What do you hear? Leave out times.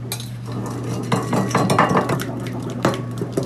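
Metal spoon stirring egg yolk in a ceramic bowl, clinking and scraping against the bowl over a low steady hum.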